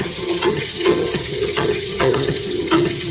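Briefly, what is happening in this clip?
Lemongrass stalks and kaffir lime leaves frying in hot oil in an aluminium wok, a steady sizzle dotted with small crackles.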